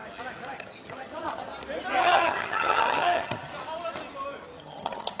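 Men shouting during play, with sharp thuds of a football being kicked: one heavy kick about two-thirds of the way through and a quick run of knocks near the end.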